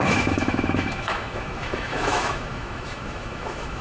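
A sharp metal clack followed by a quick rattling buzz lasting under a second, then a single click and a soft brief rubbing: a hose clamp and hand tool being handled as the pressure hose is worked off the pump.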